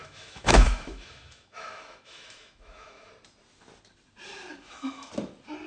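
Two heavy punches land with loud thuds, one at the very start and one about half a second in. They are followed by ragged, gasping breaths and short whimpering sobs near the end.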